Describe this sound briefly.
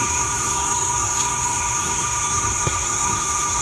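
Steady electrical hum made of several constant tones over a high hiss, with a few faint ticks.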